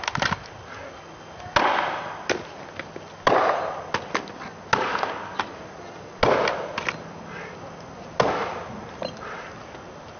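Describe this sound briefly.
Axe chopping into a block of wood mounted high on a pole, in springboard chopping.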